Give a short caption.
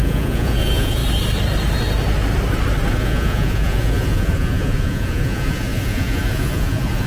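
City street traffic heard from a moving motorbike.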